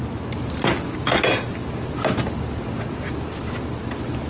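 Hard plastic clicks and knocks as an LCD monitor is taken out of its plastic case by hand: one sharp knock about a second in, a quick pair just after, and another about two seconds in.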